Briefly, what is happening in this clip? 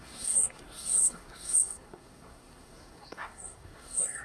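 Horned lark nestlings begging with high, thin squeaks.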